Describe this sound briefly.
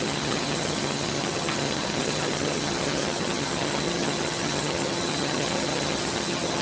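Steady machinery noise of a coil car mat production line.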